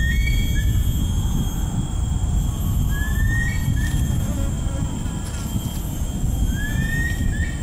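Tropical forest ambience: insects keep up a steady high-pitched drone. A bird repeats a short rising whistle phrase three times, a few seconds apart, over a low rumble.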